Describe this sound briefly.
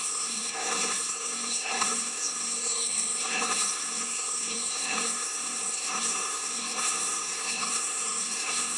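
A small bench saw with a thin vertical blade cutting a wooden block, running with a steady, slowly pulsing hum.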